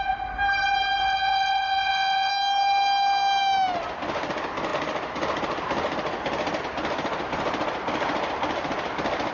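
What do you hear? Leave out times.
A Vande Bharat Express electric trainset sounds one long steady horn note as it approaches at speed.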